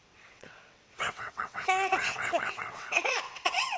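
A young baby laughing: after about a second of quiet, a run of high-pitched laughs and squeals in short bursts, one of them a quick stuttering giggle.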